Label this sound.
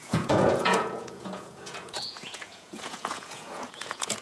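bark peeling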